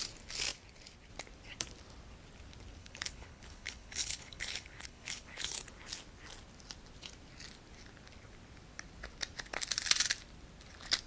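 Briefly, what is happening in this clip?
A Norwegian Forest cat biting and chewing a dried capelin held out by hand. Irregular crisp crunches come in several louder bursts.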